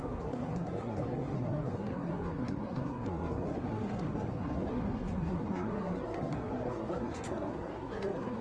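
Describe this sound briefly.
Logs burning in a fireplace: a steady, dense rushing noise of the flames with many scattered sharp crackles and pops from the wood.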